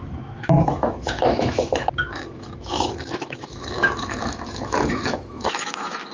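Spoon scraping and clicking against a glass mixing bowl as mango pulp and milk are stirred together, in short irregular strokes.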